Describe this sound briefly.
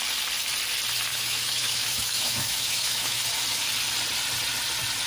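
Battered pufferfish pieces deep-frying in hot oil in a pot, a steady bubbling sizzle.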